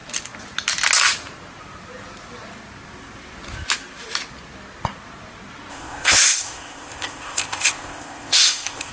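Several sharp metallic clacks from a G&P custom 416C airsoft rifle's parts being worked by hand. There is a short cluster about a second in, then two loud single clacks about two seconds apart in the second half.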